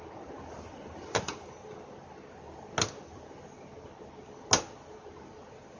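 Sharp plastic snaps of trim retaining clips being pried out of a car's fender liner, three of them about a second and a half apart, the first doubled.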